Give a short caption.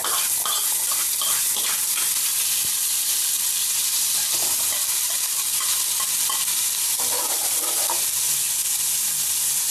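Chopped garlic and sliced onions frying in hot cooking oil in a nonstick pan.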